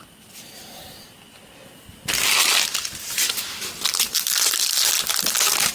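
2022 Bowman Chrome trading card pack wrappers crinkling and tearing as packs are opened by hand. A quiet start, then dense crackling begins about two and a half seconds in and runs on in bursts.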